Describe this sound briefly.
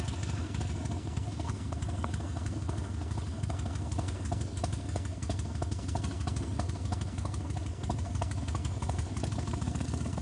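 Motorcycle engine running while riding, with wind on the microphone.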